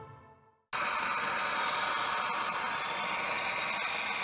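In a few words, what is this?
gas torch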